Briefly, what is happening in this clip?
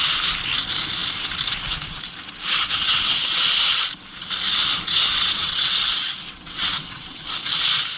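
Skis sliding and scraping over hard-packed snow through a run of turns, the scraping swelling and easing with each turn.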